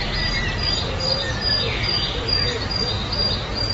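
Garden ambience: birds calling, with a short high chirp repeating about three times a second over a steady low background rumble.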